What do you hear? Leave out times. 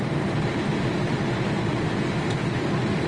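Steady low rumble and hiss of an airliner cabin in cruise flight: engine and airflow noise.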